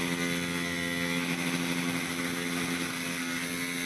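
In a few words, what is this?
hair clipper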